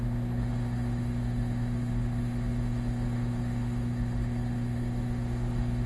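Hot air rework station blowing on a microcontroller to keep its solder molten: a steady hum with an even hiss of air.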